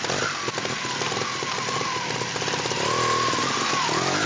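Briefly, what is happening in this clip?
Trial motorcycle engines revving in repeated short blips, the pitch rising and falling again and again as the bikes are worked over rocks and roots.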